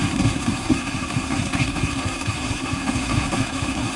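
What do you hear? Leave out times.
2006 Baotian BT50QT-9D scooter's 139QMB four-stroke 50cc engine.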